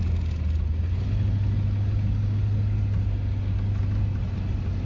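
Ford Ranchero's 5.0 (302) small-block V8 running as the car drives slowly, heard from inside the cabin: a steady low drone with road noise. On this drive the driver says the engine ran badly.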